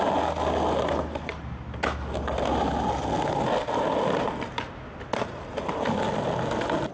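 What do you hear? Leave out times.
Skateboard rolling on concrete, with repeated sharp pops and board slaps as tricks are popped and landed.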